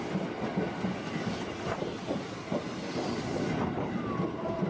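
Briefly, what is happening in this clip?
Train wheels and bogies rolling slowly over a railway turnout, heard close up: a steady rumble with repeated clacks as the wheels cross the switch and rail joints.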